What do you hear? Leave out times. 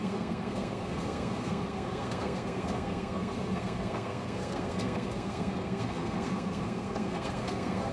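ČD class 854 diesel railcar running along the line, heard from the driver's cab: a steady diesel engine drone with occasional faint clicks of the wheels over the rails.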